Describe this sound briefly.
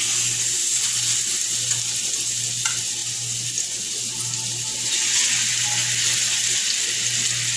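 Curry-seasoned chicken pieces sizzling in hot oil in a frying pan: a few knocks.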